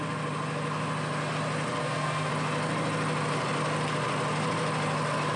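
Coleman CT200U mini bike's small single-cylinder four-stroke engine idling steadily.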